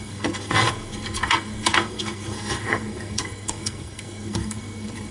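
Scattered small clicks and taps of fingers and plastic as a wired CMOS coin-cell battery is pressed and worked into its recess in a ThinkPad Edge E530c's plastic bottom case, with two sharper clicks about one and a half seconds in.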